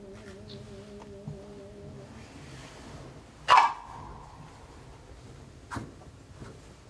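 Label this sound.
hand drum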